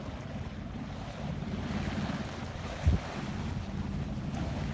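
Water rushing and splashing along a sailboat's hull at the bow wave, over the steady hum of the boat's inboard engine running. A brief thump about three seconds in.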